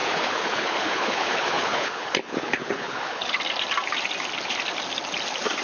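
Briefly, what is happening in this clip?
Steady rush of a shallow river running over rocks.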